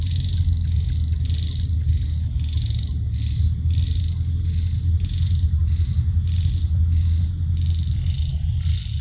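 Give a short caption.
Frogs and insects calling.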